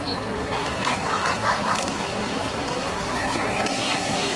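Waterfowl calling: a couple of short high calls, then a quick run of about five short calls about a second in, over steady low background noise.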